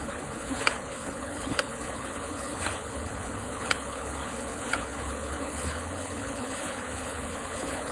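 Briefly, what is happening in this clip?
A mass of honey bees buzzing steadily around the hive and branch as smoke drives them out of the hollow.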